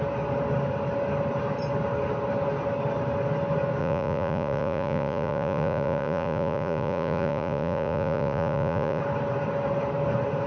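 A steady mechanical hum with a constant whine over an even hiss, unchanging throughout.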